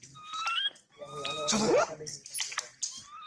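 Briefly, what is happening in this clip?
Newborn macaque infant crying.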